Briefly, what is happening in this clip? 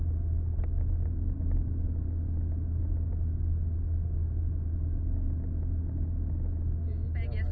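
Steady low engine and road rumble inside a moving car's cabin, picked up by a windscreen-mounted camera; the engine note rises and falls gently in the later part.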